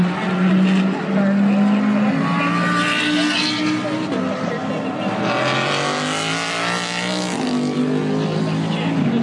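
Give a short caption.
Race car engines running hard as cars pass one after another on the circuit. The engine pitch steps up and down with gear changes and rises as the cars accelerate by.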